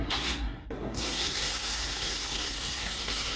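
Three short rasping strokes of a hand-held kitchen tool. About half a second in, chicken pieces start sizzling in a hot cast-iron pan, a steady frying hiss.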